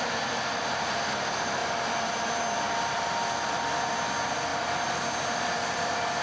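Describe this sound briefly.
Diesel engines of AEC Mercury dump trucks and earthmoving plant running, a steady, unbroken drone with hiss.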